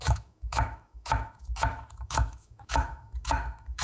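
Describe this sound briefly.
Chef's knife slicing jalapeño peppers into rings on a wooden cutting board.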